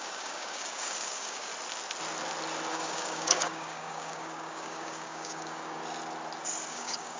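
Meatballs and sausages sizzling on a charcoal grill, with a few sharp clicks of metal tongs on the grate. A low steady hum comes in about two seconds in.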